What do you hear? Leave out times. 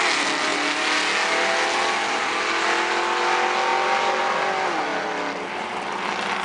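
A 3.8 V6 Mustang and a late-model Pontiac GTO drag racing. They idle at the starting line.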